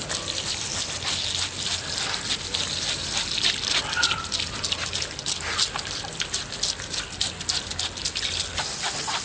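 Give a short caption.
Water splashing and trickling, a steady hiss of moving water with many small clicks and drips.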